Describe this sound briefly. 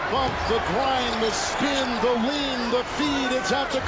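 Basketball game broadcast audio: arena crowd noise with a ball being dribbled and sneakers squeaking on the hardwood during live play, many short gliding squeaks through the whole stretch.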